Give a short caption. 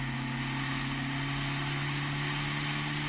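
Spec Racer Ford's four-cylinder engine running hard at racing speed, heard from the open cockpit.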